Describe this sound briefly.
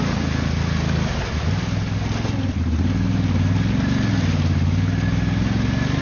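ATV engines running, their pitch rising and falling again and again as the throttle is opened and eased, with a steady hiss over them.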